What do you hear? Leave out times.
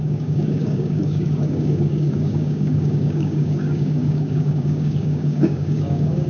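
Steady low electrical hum from the sound system under a haze of room noise.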